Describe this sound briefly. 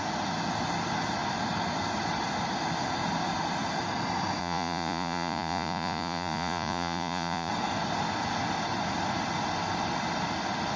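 Handheld gas torch burning steadily, its blue flame held on a copper joint to braze a service valve onto a refrigerator compressor's line.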